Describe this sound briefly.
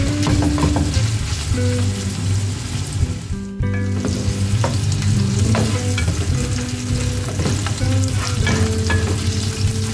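Minced meat and fried onions sizzling steadily in hot oil in a non-stick frying pan, stirred and broken up with a spatula that scrapes and taps against the pan bottom many times.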